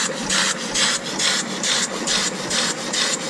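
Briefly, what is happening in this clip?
Small German double-acting slide-valve steam engine running on wet, low-pressure steam from a wallpaper-stripper boiler.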